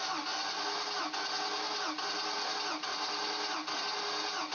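MerCruiser 7.4 L (454) big-block V8 being cranked on its starter motor with the spark plugs out, during a compression test: a loud, even starter whine whose pitch dips and recovers at a regular beat as the engine turns over.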